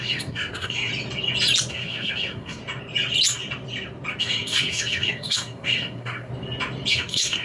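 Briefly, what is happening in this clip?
Budgerigars chirping and warbling, a running chatter of short, sharp chirps.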